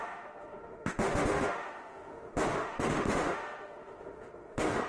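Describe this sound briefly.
Aerial fireworks being set off in steady succession.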